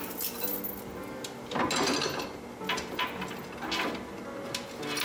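Light knocks and clinks of a decorative bowl and small candlesticks being handled and set down on a wooden hutch shelf: a few separate taps, the clearest at the start and about one and a half seconds in.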